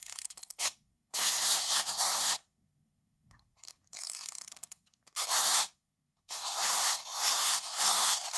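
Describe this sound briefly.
Plastic wind-up toy: its key is turned in a series of short ratcheting bursts.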